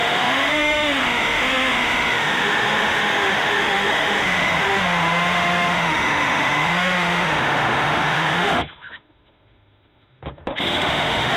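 Traxxas T-Maxx 2.5 nitro RC truck's small two-stroke glow engine running loud and high-revving, heard from a camera mounted on the truck, its pitch swinging up and down with the throttle. About eight and a half seconds in, the sound cuts out abruptly for about two seconds, then returns.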